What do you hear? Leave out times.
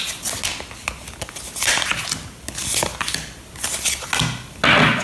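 Tarot cards being handled and laid out on a table.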